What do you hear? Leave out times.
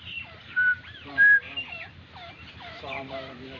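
Caged grey francolin (teetar) calling.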